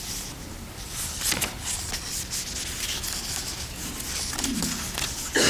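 Soft rustling of a paperback book's pages being handled and turned close to a lectern microphone, with a sharp click about one and a half seconds in and a louder rustle near the end.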